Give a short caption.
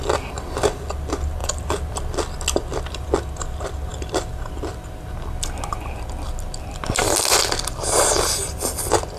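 Close-up crunching and chewing of a crisp toasted sesame rice cracker (bánh đa) topped with green mango and shrimp salad: a run of small sharp cracks.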